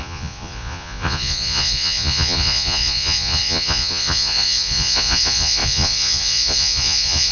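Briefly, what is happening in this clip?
Click-and-pawl fly reel ratcheting as line runs through it, in three spells.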